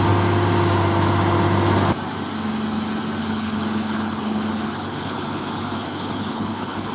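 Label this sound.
truck engine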